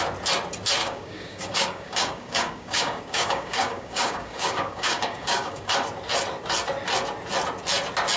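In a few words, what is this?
ratchet wrench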